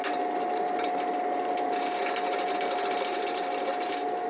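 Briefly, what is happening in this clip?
Scattered sharp metal clicks and taps as the hub cap and its metal washer are handled and fitted on the Jeep's wheel hub.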